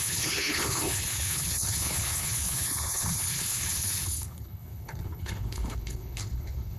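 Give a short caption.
Bathroom sink faucet running.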